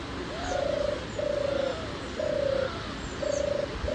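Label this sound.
bird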